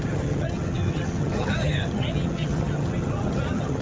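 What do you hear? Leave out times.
Jump plane's engine and propeller droning steadily inside the cabin during the climb, a constant low hum, with voices talking over it.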